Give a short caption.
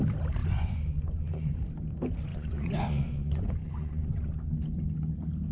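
Fishing kayak on the sea.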